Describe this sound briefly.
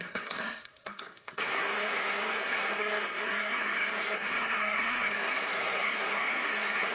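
Light clicks and knocks of wood being handled.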